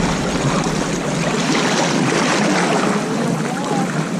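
Steady wash of seawater and breeze at the water's edge, with a few faint clicks.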